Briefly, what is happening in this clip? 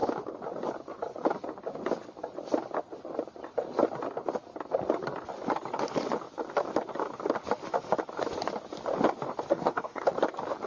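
Footsteps and rustling of someone walking through grass and brush, with clothing and gear brushing close to the microphone, in a dense, irregular crackle.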